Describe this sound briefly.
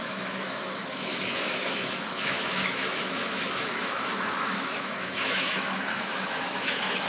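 Handheld shower sprayer running, its spray hissing and splashing over two pugs and into a filled bathtub. The hiss is steady, swelling and easing several times as the spray moves.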